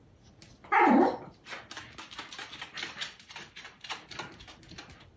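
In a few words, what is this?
dog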